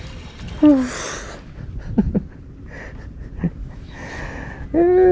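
A person's breathy gasps and short vocal sounds, ending in a louder drawn-out voiced exclamation near the end.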